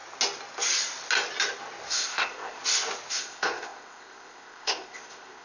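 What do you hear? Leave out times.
Metal slotted spoon clinking and scraping against the side of a metal pot in irregular bursts of sharp knocks while stirring a thick simmering tamarind-coconut gravy.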